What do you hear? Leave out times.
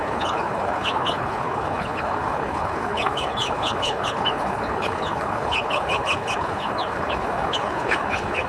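Young pullets, about seven weeks old, giving short high cheeps in scattered little runs over a steady background rush.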